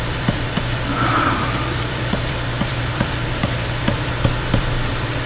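Plastic stylus tip scratching and tapping on the drawing surface of a Wacom Cintiq 22HD pen display in short sketching strokes, quiet, over a steady low hum.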